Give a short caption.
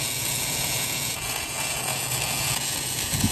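Electric arc welding on steel: a steady crackling sizzle from the arc as a bead is laid on the trailer's tongue frame.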